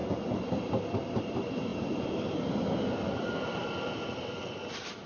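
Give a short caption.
Z 50000 Francilien electric multiple unit pulling away, the whine of its traction motors rising in pitch as it gathers speed, over rumbling wheel and track noise.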